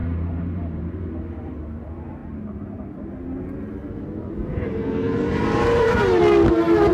Silverstone Circuit, Towcester, UK - World Superbikes 2004 ... superbikes ...
World Superbikes 2004 ... Qualifying ... part two ... one point stereo mic to minidisk ...
12 June 2004